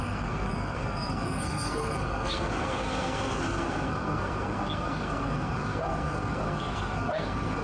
Berlin, Eichenstr. - restaurant boat at the quai
Berlin Eichenstr., entrance area for restaurant boat Hoppetosse, fridge generator, boat squeaking and creaking at the quai wall, wind